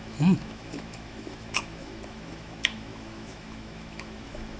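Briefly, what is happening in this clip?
Chewing and crunching on slices of unripe green mango, with a handful of short, sharp crunchy clicks scattered through, over a steady low hum.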